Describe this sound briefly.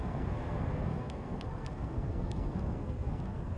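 Wind buffeting a GoPro camera's microphone inside its housing as it rises under a high-altitude balloon: a muffled low rumble that swells and fades in gusts, with a few faint ticks.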